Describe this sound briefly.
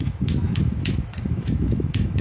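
Knife chopping catfish meat for larb: rapid, continuous knocking of the blade.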